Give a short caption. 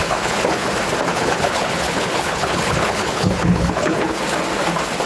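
Steady heavy rain drumming on a corrugated metal roof, an even loud hiss that does not let up.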